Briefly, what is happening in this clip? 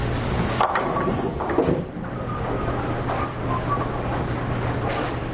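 Bowling alley in play: a steady low rumble of balls rolling down the lanes and alley machinery, broken by several sharp crashes of balls hitting pins.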